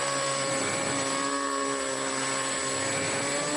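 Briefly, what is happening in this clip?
Radio-controlled airboat's motor and propeller running, its pitch rising and falling again and again as the throttle is opened and eased off.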